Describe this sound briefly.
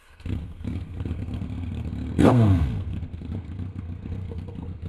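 Kawasaki Z1000 inline-four idling and blipped by hand, revving sharply and falling back, in three clips with short cuts between them. The first is through the stock silencers.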